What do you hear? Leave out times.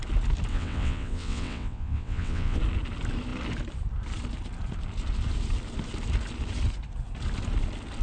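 Mountain bike descending a wet, rough trail: wind buffeting the microphone with a heavy rumble, tyres rushing over the dirt, and frequent knocks and rattles from the bike over bumps.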